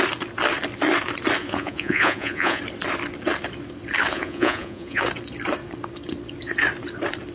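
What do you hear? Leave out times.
Pani puri being eaten close to the microphone.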